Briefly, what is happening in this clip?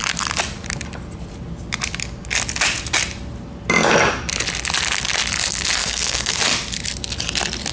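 Plastic packaging being torn and crushed by hand: a long run of crinkling and crackling.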